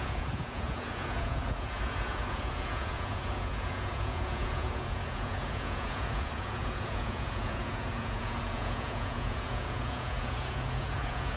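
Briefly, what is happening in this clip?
Storm wind buffeting the microphone: a loud, steady rushing with a deep rumble, mixed with road traffic noise.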